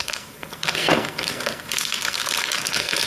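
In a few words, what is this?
plastic bag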